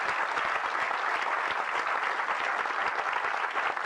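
Audience applause: many hands clapping at a steady level as a speech ends.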